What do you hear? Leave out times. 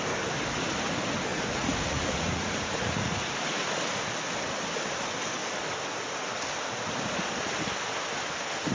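Wind buffeting the microphone over the steady rush of choppy, wind-driven water.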